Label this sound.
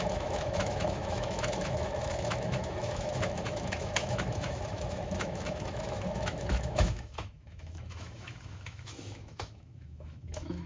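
spinner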